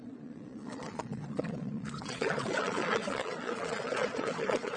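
A hand swishing and scrubbing a toy in a basin of muddy, foamy water: splashing and sloshing, quiet at first and growing busier from about two seconds in.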